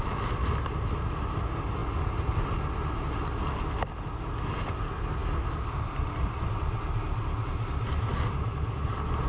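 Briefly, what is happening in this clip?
Steady, loud rumbling noise aboard a small fishing boat at sea, with wind buffeting the microphone.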